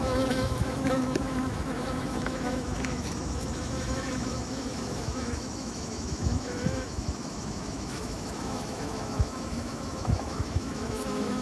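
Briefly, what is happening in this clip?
Honey bees buzzing over exposed comb in an opened hive, a steady hum.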